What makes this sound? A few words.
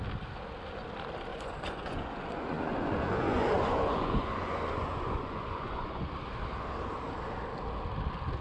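bicycle riding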